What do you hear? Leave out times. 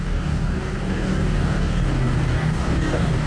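Street traffic on a busy city road: a steady wash of engine and tyre noise.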